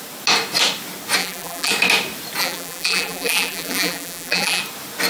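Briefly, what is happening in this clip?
Spanner clicking against the nut of a plumbing diverter valve as it is tightened in short turns onto the toilet's water supply.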